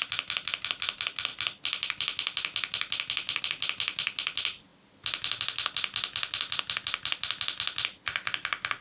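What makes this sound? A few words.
keyboard switch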